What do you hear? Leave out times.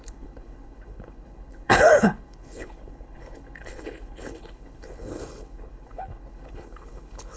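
Close-miked eating of a soft Chinese blood sausage in chili sauce: wet biting, chewing and sucking sounds, with a few louder slurping bursts.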